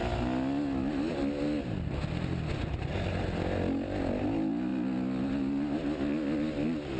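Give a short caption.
Motocross bike engine running hard around a dirt track, its pitch climbing and falling again and again as the throttle is opened and closed through the corners and gear changes.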